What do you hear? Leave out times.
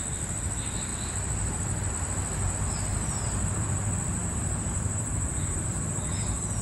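Steady high-pitched insect chorus, a continuous even trill typical of crickets.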